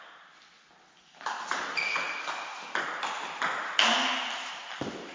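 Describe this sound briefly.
Table tennis rally.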